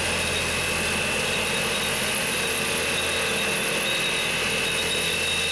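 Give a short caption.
Plasser & Theurer DGS 62 N dynamic track stabiliser running as it creeps along the track: a loud, steady machine drone with a constant high-pitched whine over a low hum.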